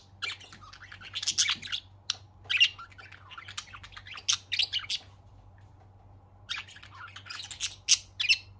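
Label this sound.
budgerigar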